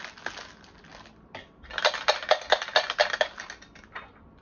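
Crinkling and crackling of the thin black plastic bag that a Funko Soda figure is packed in, as it is pulled open by hand. There are a few crackles at first, then a dense run of sharp crackles from about two seconds in to about three and a half.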